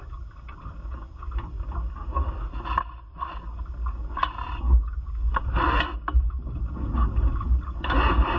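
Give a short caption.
Wind buffeting a camera microphone on a sailing Nacra Infusion F18 catamaran, with water rushing and splashing past the hulls.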